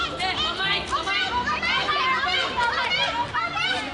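A group of young people's voices talking and calling out at once, high-pitched, excited and overlapping, with no one voice standing clear.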